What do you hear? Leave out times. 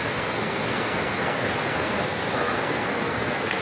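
A river in spate: fast, muddy floodwater rushing in a steady, unbroken noise.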